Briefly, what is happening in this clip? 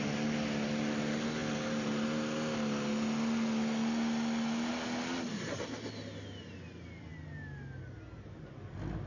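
Turbocharged diesel engine of a John Deere Pro Stock pulling tractor running flat out through a pull.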